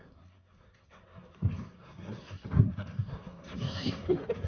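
Samoyed dog panting, starting about one and a half seconds in as quick, breathy strokes.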